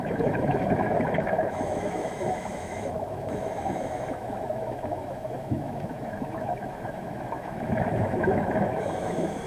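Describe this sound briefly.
Scuba diver breathing through a regulator, recorded underwater.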